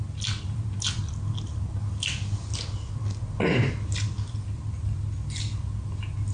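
A person chewing a mouthful of instant noodles, with wet mouth clicks and smacks scattered through, and one louder, falling breath or mouth sound a little past halfway.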